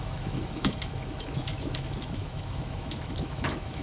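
Boat engine idling steadily, with a few sharp clicks and taps of handled gear, the loudest about a second in.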